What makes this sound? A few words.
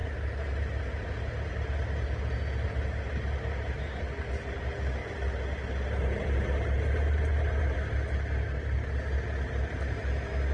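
truck engine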